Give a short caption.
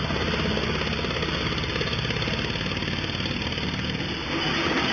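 Homemade three-cylinder compressed-air engine running steadily as it drives a lawnmower vehicle pulling a loaded trailer.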